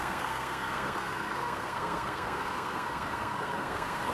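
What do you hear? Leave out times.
Go-kart engine running hard, heard from on board the kart.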